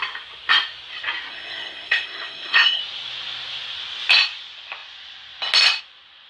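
Steel angle and bar pieces set down and shifted on a tile floor: a string of sharp metallic clanks, about six over six seconds, each ringing briefly. Quieter in the last two seconds.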